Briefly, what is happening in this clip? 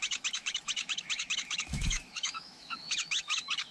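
Nestling birds begging: a loud, nearly unbroken run of rapid, harsh cheeps, with a few drawn-out whistled notes and four brief low thumps.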